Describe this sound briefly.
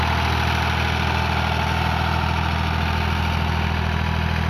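Ford tractor engine running at a steady speed while pulling a two-row precision seed drill.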